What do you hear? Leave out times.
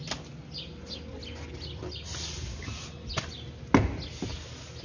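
Barn door being opened and walked through: a few short clicks and knocks.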